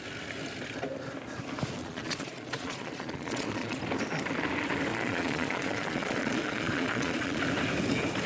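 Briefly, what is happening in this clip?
Transition Spur mountain bike riding fast down a rocky dirt trail: a steady rush of tyres rolling over dirt and loose stones, with many scattered clicks and rattles from the bike.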